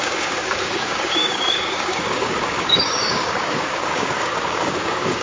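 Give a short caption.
Steady sound of running water, like a small stream, with short bird chirps now and then.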